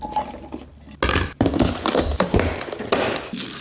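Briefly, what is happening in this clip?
Kitchen food-prep sounds: salad greens crinkling as they are torn and dropped into a bowl, among scattered clicks and knocks.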